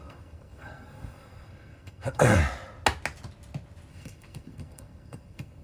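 A short vocal sound sliding down in pitch about two and a half seconds in, the loudest thing here, followed by a sharp click and then scattered light clicks and taps of small objects being handled.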